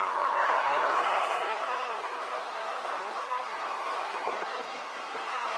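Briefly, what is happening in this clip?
Car on a city street: road and wind noise while moving.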